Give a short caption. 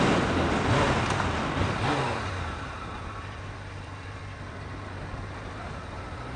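Honda CBR600F3 inline-four engine with rushing wind as the motorcycle slows down.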